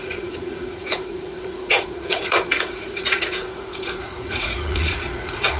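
Light clicks and taps of hands fitting an M.2 SSD and its metal heatsink onto a PC motherboard, with a few sharper clicks about one and a half seconds in and low handling rumble near the end, over a faint steady hum.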